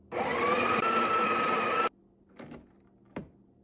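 Built-in burr grinder of a Breville Barista Touch Impress espresso machine running for about two seconds. It starts suddenly, its motor whine rises as it spins up and holds steady, then it cuts off; a few light clicks follow.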